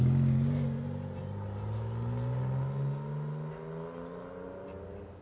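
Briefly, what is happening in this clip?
A car engine accelerating, its pitch climbing steadily.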